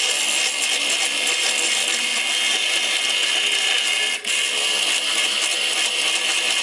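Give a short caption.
A band saw cutting briefly.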